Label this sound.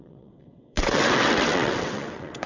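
explosion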